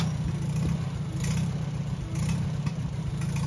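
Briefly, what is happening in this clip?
Farmall Super A tractor's four-cylinder engine idling steadily.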